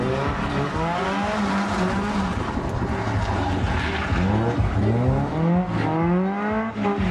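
Westfield sports car's engine driven hard, the revs climbing and dropping several times in quick succession.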